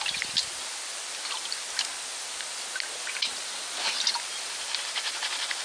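Water sloshing as a plastic gold pan of fine sand is dipped and tilted in a tub of water, then scattered drips and light ticks. The sharpest tick comes about three and a half seconds in.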